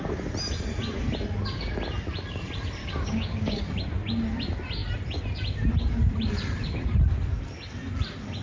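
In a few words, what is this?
bird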